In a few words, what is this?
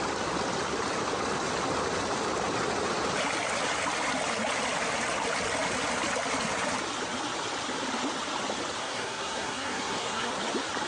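stream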